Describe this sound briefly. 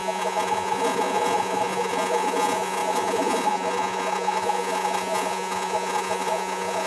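Gravity-feed air spray gun hissing as it sprays finish, over a steady machine hum.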